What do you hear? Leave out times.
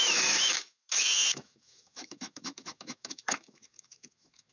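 Electric drill boring a hole through a magnifying lamp's base: a short burst.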